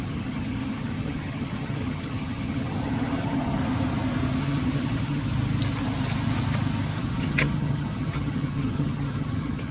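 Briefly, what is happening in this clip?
Steady high-pitched insect drone, a constant whine at two pitches, over a low steady rumble.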